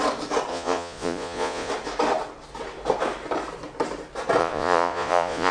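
Scissors snipping through a sheet of coloured paper, many quick irregular cuts, with the paper rustling as it is turned.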